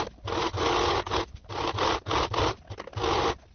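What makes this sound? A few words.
sewing machine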